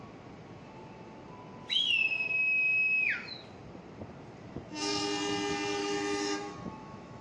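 A train conductor's whistle blown in one shrill blast of about a second and a half, followed a second and a half later by a diesel locomotive's air horn sounding a steady chord for about a second and a half. This is the whistle-and-horn exchange that signals a passenger train's departure.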